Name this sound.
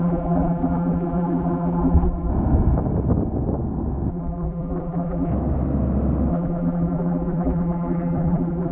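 excavator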